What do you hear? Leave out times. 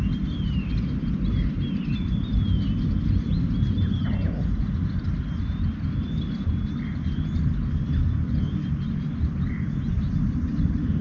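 Wild birds chirping and calling, many short notes scattered throughout.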